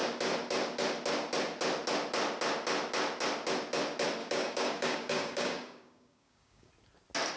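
Hammer tapping the edge of a steel patch panel down against a 1950 Chevy truck's inner door panel, closing up the seam for a tight fit before welding. Quick, even blows about four a second with a metallic ring, stopping about five and a half seconds in, then two more quick blows near the end.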